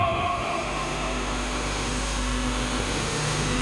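Steady background room noise through the microphone, a low rumble with a hiss over it, slowly growing louder.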